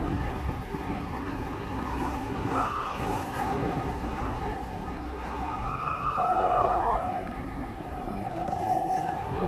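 Go-kart engine running hard, its pitch falling about halfway through and then climbing again, over a steady rushing noise.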